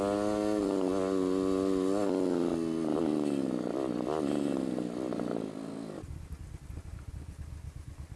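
Motorcycle engine running on a dirt trail, its revs rising and falling a few times with the throttle. About six and a half seconds in it drops to a quieter, low, pulsing rumble at low revs.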